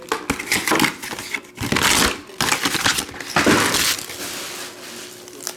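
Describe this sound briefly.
Foil trading-card pack wrappers crinkling and rustling as packs are handled and torn open, in irregular bursts.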